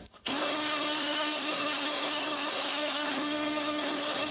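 Homemade hydraulic forging press's pump and motor running with a steady whine as the ram travels down under the control lever, starting abruptly about half a second in.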